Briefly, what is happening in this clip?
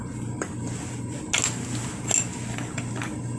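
Kitchen clicks and taps while pepper powder is added to rice-flour batter.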